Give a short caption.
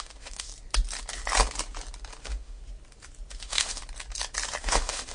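Trading-card pack wrappers being torn open and crinkled by hand, in repeated short bursts, with a few sharp taps of cards or packs set down on the table.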